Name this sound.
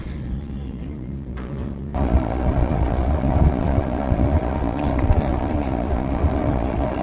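rumble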